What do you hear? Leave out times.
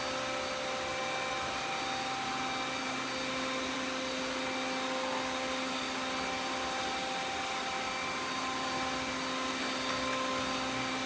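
Several robot vacuums running at once: a steady whir with a number of held whining motor tones layered over one another.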